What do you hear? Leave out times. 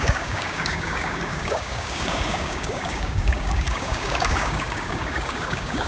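Water splashing and rushing along a sailboat's hull as it sails in light wind. Wind buffets the microphone in a few low gusts.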